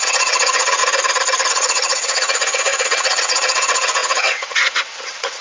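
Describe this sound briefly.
Sharpening stone on a guided-rod knife sharpener scraping back and forth along a Damascus-steel kitchen knife's edge, a steady rubbing with a faint squeal.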